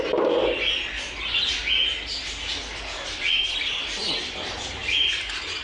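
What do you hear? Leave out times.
A roomful of caged budgerigars chirping and chattering continuously, with a few brief knocks.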